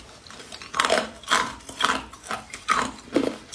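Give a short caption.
Hard clear ice being bitten and chewed.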